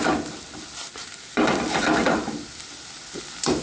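Diced butternut squash and green beans sautéing in a little chicken stock in a nonstick frying pan, sizzling as they are stirred, with a burst of stirring noise about one and a half seconds in and a short click near the end.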